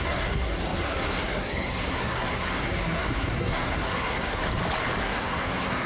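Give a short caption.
A toy radio-controlled amphibious vehicle's paddle treads churning and splashing through shallow water, a steady rush of water.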